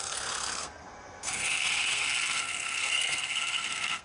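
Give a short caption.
A gouge cutting a wooden spindle spinning on a lathe.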